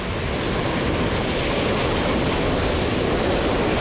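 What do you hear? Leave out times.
Strong wind buffeting an action camera's microphone, with surf breaking on the rocks below: a steady, heavy rumbling noise with no distinct events.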